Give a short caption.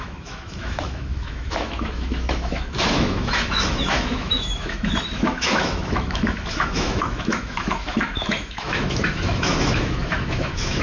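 Rottweiler feeding from a stainless steel bowl: many quick, irregular clicks and clinks of mouth and tongue against the metal.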